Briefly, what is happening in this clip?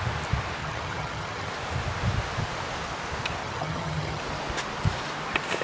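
Outdoor garden ambience.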